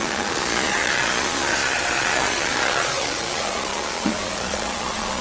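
Miele Compact C2 canister vacuum cleaner running steadily, a continuous motor whir and airflow hiss with a low hum. There is a brief knock about four seconds in and another near the end.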